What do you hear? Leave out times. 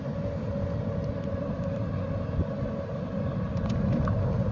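Buggy driving along a tarmac road: a steady motor whine over low rumbling road and wind noise.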